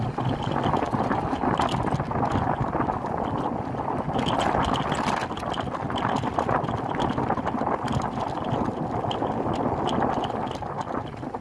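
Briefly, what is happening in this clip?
Mountain bike rolling along a dirt trail: a steady rush of tyre noise and wind on the microphone that swells and eases, with small rattles and clicks from the bike.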